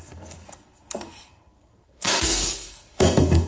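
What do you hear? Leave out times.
Pneumatic upholstery staple gun driving 6 mm staples through a vinyl seat cover into a plastic motorcycle seat base. There are about a dozen sharp shots at irregular intervals, with quieter scuffing of the cover being handled between them.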